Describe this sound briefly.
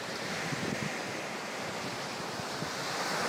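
Small Mediterranean waves breaking at the shoreline and washing up and back over the beach.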